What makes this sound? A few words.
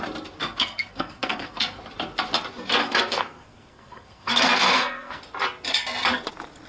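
metal sheet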